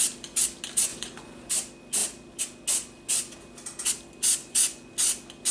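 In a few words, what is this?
spray can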